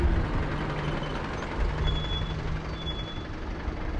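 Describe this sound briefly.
Low rumble of a motor vehicle's engine running.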